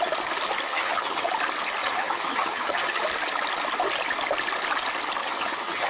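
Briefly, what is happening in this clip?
Small forest stream pouring over a low ledge of rocks into a shallow pool: a steady splashing burble with many small drips and plinks scattered through it.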